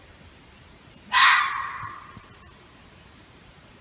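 A single hoarse, raspy scream from an unseen wild animal. It starts suddenly about a second in and trails off over about a second.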